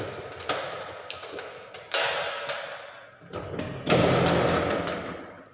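Aluminium-framed glass balcony door being unlatched and pushed open: four sudden clunks and rattles, each trailing off over a second or so, the last one the loudest.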